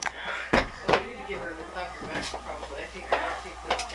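Irregular knocks and taps as a toddler bangs a handheld toy against the inside of a playhouse, the sharpest about a second in, with faint babble and voices between them.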